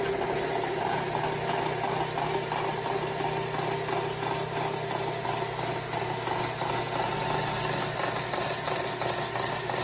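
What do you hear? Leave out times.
A click.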